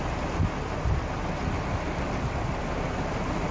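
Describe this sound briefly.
Heavy rain falling steadily on open ground, a constant hiss.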